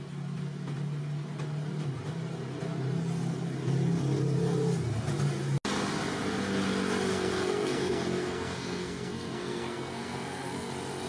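A steady mechanical hum whose pitch shifts and rises briefly, then, after a sudden cut, a homemade forge blower (an electric standing fan fitted to a plastic jug) running: a steady rush of blown air over its motor hum.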